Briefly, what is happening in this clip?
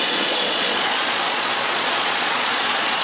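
Electric belt sander with a vacuum dust-extraction hose running steadily, sanding cured epoxy off a wooden hull: an even whirring hiss with faint steady whines.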